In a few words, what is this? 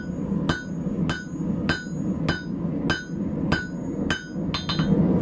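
hammer on anvil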